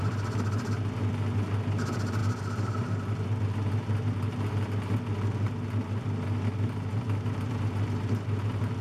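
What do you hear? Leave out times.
Metal lathe running.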